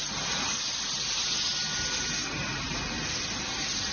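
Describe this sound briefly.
SD 40C veneer grinding machine running: a loud, steady hiss-like rush of the machine at work.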